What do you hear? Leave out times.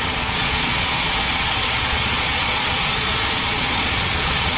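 Large band sawmill running, its blade cutting lengthwise through a big mahogany log: a loud, steady sawing noise over the machine's hum.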